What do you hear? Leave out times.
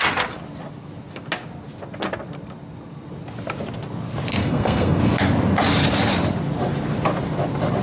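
Printed paper sheets being handled at a printer: rustling and leafing with scattered sharp clicks.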